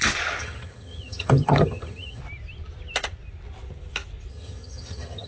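Ruger 10/22 .22 rifle converted to open-bolt full auto, firing: two sharp cracks about a third of a second apart, then a few more close together about a second in. Birds chirp in the background.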